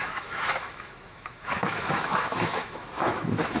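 Cardboard boxes being handled: a few short knocks and scrapes as a small boxed item is lifted out of a cardboard carton.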